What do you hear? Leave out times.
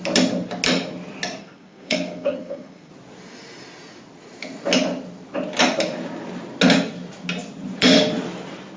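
Chuck key with a cheater bar being fitted and turned in the jaw screws of a four-jaw lathe chuck: irregular metal clicks and knocks.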